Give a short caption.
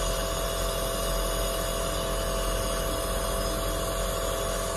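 Compressor nebulizer switched on and running: a steady motor hum with an even hiss of air and mist through the mouthpiece.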